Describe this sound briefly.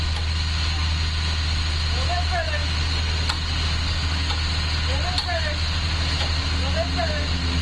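A bus engine running with a steady low hum.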